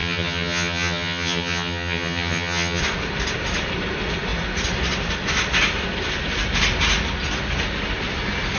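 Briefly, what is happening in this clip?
A long freight train's open-top wagons rolling past at speed: a steady rumble of wheels on rail, broken by groups of sharp clicks as the wheels pass over the rails.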